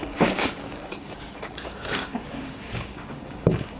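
Close mouth sounds of a person eating by hand: chewing a full mouthful of rice and chicken curry, with scattered small wet clicks and a short noisy burst about half a second in.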